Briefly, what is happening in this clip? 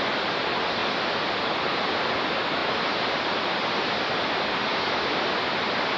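A mountain stream cascading down a waterfall makes a steady, unbroken rush of water.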